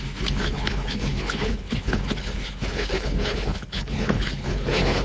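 Cloth wiping and rubbing over a toner-covered copier part, with scattered light clicks and knocks as the plastic parts are handled, over a steady low hum.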